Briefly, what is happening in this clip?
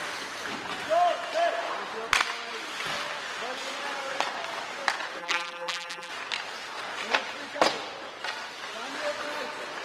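Ice hockey game in play: sharp clacks of sticks and puck on the ice and boards and skates scraping, under spectators' scattered shouts and chatter.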